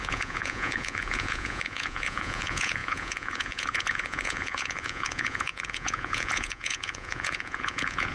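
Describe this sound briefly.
Heavy rain striking a camera on a moving motorbike: a dense, uneven crackle of drop hits over steady road noise on a wet road.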